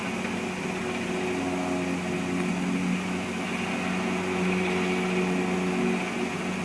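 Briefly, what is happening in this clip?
Cargo helicopter hovering with a slung load, its engines and rotors making a steady, even drone heard through a window.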